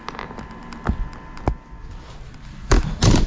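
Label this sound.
handling noise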